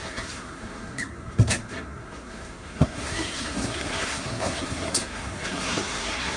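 Handling noises of someone moving objects about off camera: a sharp knock a little over one and a half seconds in, a second knock about three seconds in, and a scraping, rustling clatter near the end.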